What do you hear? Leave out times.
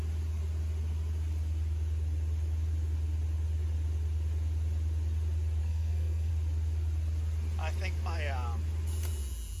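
Chevy 350 V8 of a 1976 Corvette idling steadily on freshly installed spark plugs.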